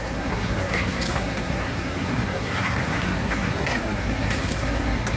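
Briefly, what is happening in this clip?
American Eskimo Dog dunking its muzzle into a plastic bowl of ice water, ice cubes clicking irregularly against each other and the bowl. A steady low hum runs underneath.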